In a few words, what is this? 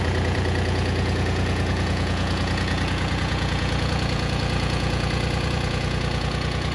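tractor engine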